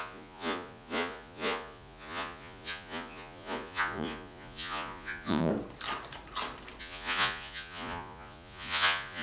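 Close-miked chewing of sauce-coated seafood from a seafood boil: short, wet mouth sounds and bites, about two a second.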